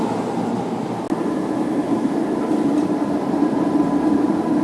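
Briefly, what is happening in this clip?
Electric street trams passing close on the street track.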